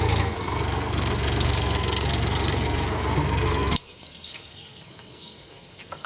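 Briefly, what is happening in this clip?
Tractor engine sound added over the footage.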